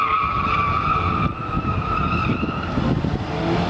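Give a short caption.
Suzuki Swift Sport's tyres squealing in a string of long, wavering squeals as the car is flung through a cone course. Between the squeals its 1.6-litre four-cylinder engine revs up and down.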